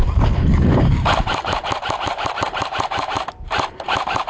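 Airsoft rifle firing a rapid string of shots, about eight a second: sharp clicks, each with a brief whine, with a short break about halfway through. A rustle comes before the first shot.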